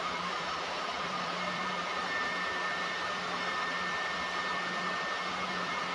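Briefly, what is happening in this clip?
Oxy-fuel pattern-tracing cutting torch burning through Hardox wear plate: a steady rushing hiss of the cutting flame and oxygen jet, with a faint steady high whistle and a low hum underneath.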